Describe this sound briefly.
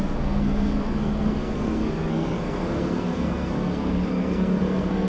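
Steady low rumble of a vehicle.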